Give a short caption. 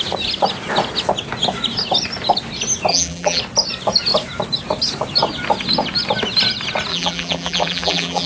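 Newly hatched chicks peeping in a high, rapid chorus while the broody hen clucks in short repeated notes.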